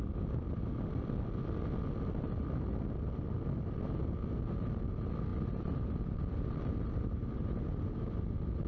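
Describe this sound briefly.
Motorcycle cruising at steady highway speed: engine running with heavy wind rush on the microphone, and a steady high whine running underneath.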